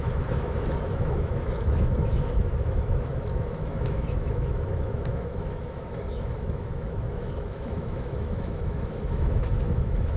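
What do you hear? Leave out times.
Steady wind noise on an action camera's microphone, mixed with the tyres of a Surly Cross Check bicycle rolling over pavement while riding.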